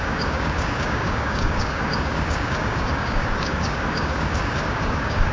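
Outdoor park ambience: a steady low rumble of background noise with small birds chirping in short, high notes throughout.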